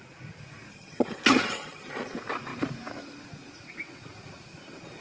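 A wire fan guard drops down a PVC pipe and lands on the trap's base with a sharp clatter about a second in, followed by a few lighter rattles during the next second or so.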